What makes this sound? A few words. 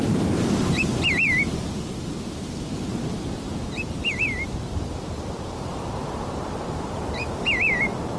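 bird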